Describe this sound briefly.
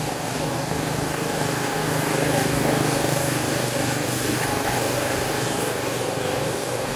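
A motor vehicle's engine passing by.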